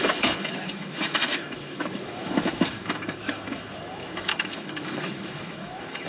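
Awning's curved centre rafter being unclipped and pulled out from under the canvas: a sharp clack about half a second in, then several lighter clicks and knocks as the pole is handled.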